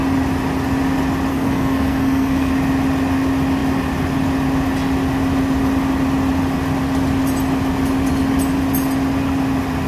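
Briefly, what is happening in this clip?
Utility trucks' engines running at raised speed to drive the hydraulic booms, a steady drone.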